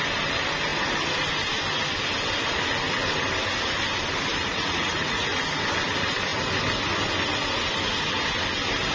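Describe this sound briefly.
Band sawmill blade cutting steadily along a large teak log, with the saw's motor running underneath. An even sawing noise with a faint high whine, holding constant throughout.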